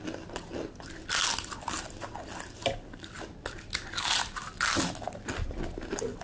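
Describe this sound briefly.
A person chewing and biting food close to the microphone.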